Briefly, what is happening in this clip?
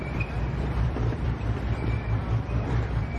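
Miniature park train running along its track, heard from aboard: a steady low rumble of the train and its wheels on the rails.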